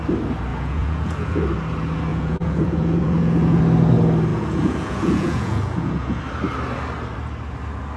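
Car engine and road noise heard from inside the cabin, a steady hum that swells a little past the middle and then eases off.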